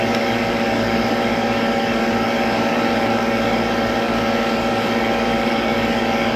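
Steady electrical hum with a few fixed higher tones over faint hiss, unchanging throughout.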